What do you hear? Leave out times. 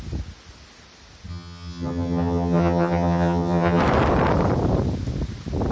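Wind buffeting the microphone, a loud low rumble that swells and dies away in gusts.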